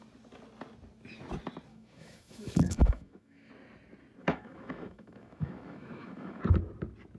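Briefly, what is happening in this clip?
Handling noises: scattered knocks and clunks.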